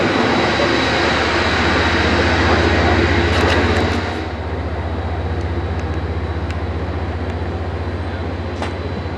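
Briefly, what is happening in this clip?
Steady whir of a warship's deck ventilation fans and machinery, with a low hum and a thin high whine.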